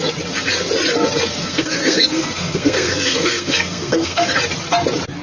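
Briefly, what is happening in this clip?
Metal spoon stirring and scraping onion-and-spice masala frying in hot oil in a pan, with a steady sizzle under the repeated scrapes.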